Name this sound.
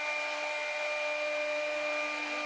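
CNC router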